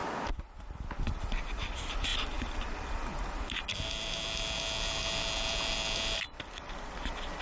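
Camera's zoom motor whining steadily for about two and a half seconds as the lens zooms out, starting and stopping with a sharp click. Another sharp click about half a second in.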